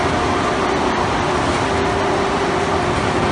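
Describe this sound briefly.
Citrus packing line machinery running: a dense, steady mechanical noise with a constant hum.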